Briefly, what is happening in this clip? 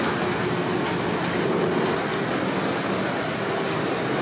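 Trash conveyor machinery of The Ocean Cleanup's Interceptor 002 running: a steady mechanical noise with a faint low hum.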